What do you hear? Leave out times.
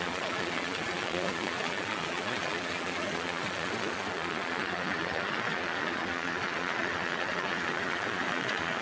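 Steady rush of flowing water in a rocky stream bed, even and unbroken throughout.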